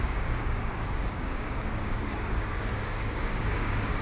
Songjiang Rd., Taipei City - on the Road
walking on the Road, Aircraft flying through, Traffic Sound
Binaural recordings, ( Proposal to turn up the volume )
Zoom H4n+ Soundman OKM II